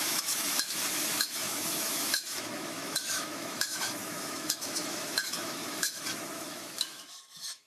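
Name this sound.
wok stir-fry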